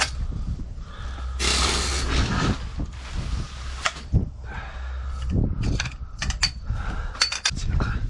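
A tent being taken down by hand: nylon fabric rustling, loudest in a burst about one and a half seconds in, with scattered light clicks and knocks from its fittings, over a low wind rumble on the microphone.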